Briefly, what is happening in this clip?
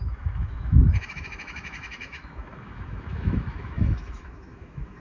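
Outdoor ambience with wind buffeting the microphone in low rumbles and gusts.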